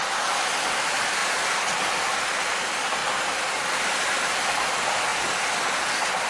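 Steady road and wind noise of a car driving along, an even rushing hiss with no pitched engine note standing out.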